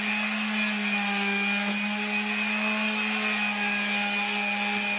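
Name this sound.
sander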